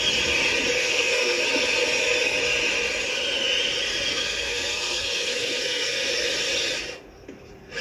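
Electric RC scale truck on snow tracks driving through snow: a steady motor and drivetrain whine, wavering slightly in pitch with the throttle, over a hiss. The sound drops out for about a second near the end.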